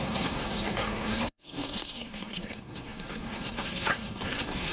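Small kindling fire of dry bamboo sticks and leaves being lit, with faint crackling and rustling over a steady high hiss. The sound drops out completely for a moment about one and a half seconds in.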